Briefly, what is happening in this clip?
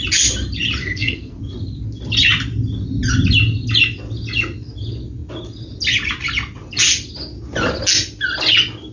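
Budgerigars chirping and chattering.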